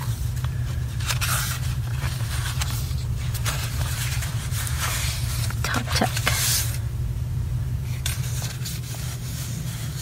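Paper and cardstock being handled: irregular rustling and scraping of journal pages and paper pieces, over a steady low hum.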